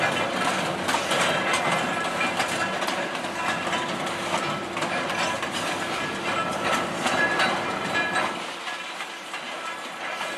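Passenger train hauled by a small 0-6-0 steam locomotive rolling by, its wheels clattering and clicking over the rail joints. The deep rumble drops away about eight and a half seconds in.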